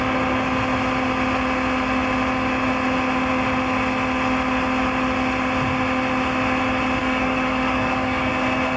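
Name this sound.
rail train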